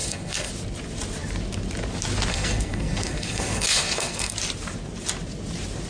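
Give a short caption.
Sheets of paper rustling and scattered small clicks and taps in a quiet room.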